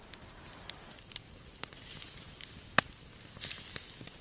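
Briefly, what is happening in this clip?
Marinated pork steaks sizzling on a grill over a campfire, with scattered sharp pops and crackles.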